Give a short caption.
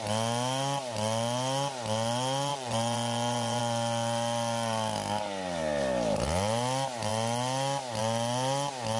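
Two-stroke gasoline chainsaw ripping a plank lengthwise along the grain.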